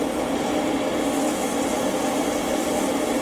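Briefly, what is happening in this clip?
Beefsteak frying in butter in a frying pan, over a loud, steady hum.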